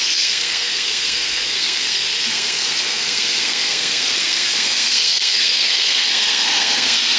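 Steady high hiss of outdoor background noise, with a brief click about five seconds in.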